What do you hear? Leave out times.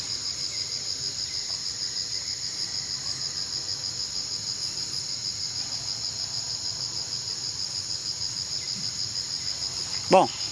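Insects calling in a steady, high-pitched chorus with a fast, even pulse.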